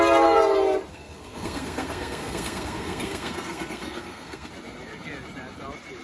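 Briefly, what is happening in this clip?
Diesel freight locomotive's air horn sounding the grade-crossing signal: long, long, short, long.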